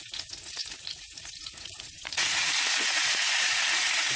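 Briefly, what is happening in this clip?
Rosemary sprigs crackling lightly in hot olive oil in a frying pan.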